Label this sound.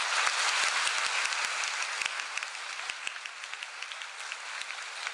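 audience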